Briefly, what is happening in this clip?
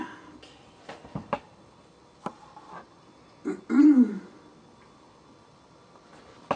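Soft clicks and paper rustling from a card and a pair of glasses being handled.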